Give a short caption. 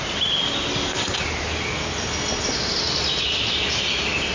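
Woodland birds singing, in repeated short bursts of chirps and warbles over a faint outdoor background.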